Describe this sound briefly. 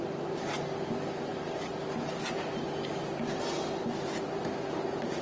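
Metal spatula tapping and scraping on the frozen steel plate of a rolled-ice-cream cold pan, heard as sharp, irregular clicks over a steady hum.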